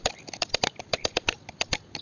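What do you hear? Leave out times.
Hand tools picking and scraping at gritty rock and soil around an embedded stone.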